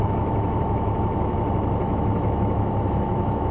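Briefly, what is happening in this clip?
Caterpillar C9 diesel engine of a 2004 Neoplan AN459 articulated bus running at a steady speed, heard from inside at the back of the bus. A steady high whine sits over the engine throughout.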